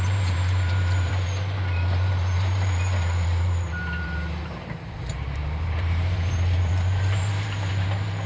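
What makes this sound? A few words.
bulldozer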